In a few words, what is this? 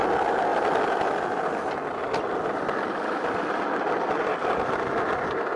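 skateboard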